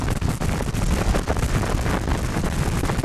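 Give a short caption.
Heavy wind buffeting on the microphone over a Kawasaki sport bike's engine pulling steadily at road speed.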